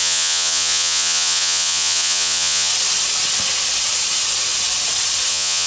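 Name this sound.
frying patty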